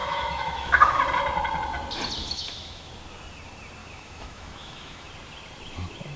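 A wild tom turkey gobbling about 30 yards off: the tail of one gobble at the start, then a full gobble about half a second in. He is a hung-up gobbler answering from close range but not coming in.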